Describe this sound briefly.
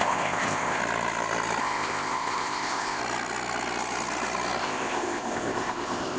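Massey Ferguson tractor's diesel engine running steadily under load while pulling a rotary tiller through a flooded paddy field.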